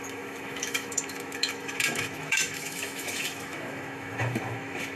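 A utensil clinking and scraping against an aluminium kadai while a little oil sizzles. One sharp clink about two and a half seconds in is the loudest.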